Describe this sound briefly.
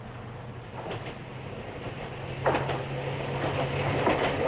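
Ohmi Railway electric train, set 105F, passing close by.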